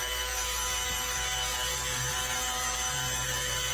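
Handheld stick blender running with a steady motor hum, its head submerged in a stainless steel bowl, blending melted oils into goat's milk and water to emulsify a lotion.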